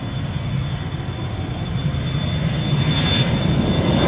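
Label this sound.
jet airliner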